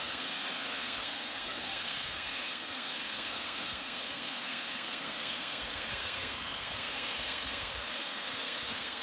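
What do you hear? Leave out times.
Steady hiss of steam escaping from standing 2-6-0 steam locomotive No. 89.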